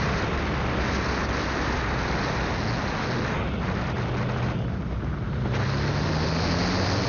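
2014 Yamaha FZ-09's three-cylinder engine running under way, with heavy wind noise on the microphone. The wind rush eases for a moment in the middle, and the engine pitch climbs near the end as it accelerates.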